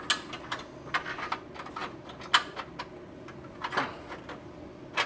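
Irregular clicks and light metallic knocks as a steel battery-tray bracket and its bolts are worked into place by hand, with a faint steady hum underneath.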